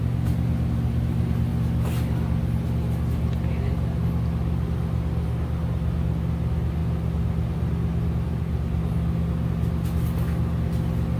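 A steady low machine hum, even and unchanging, with a few faint clicks.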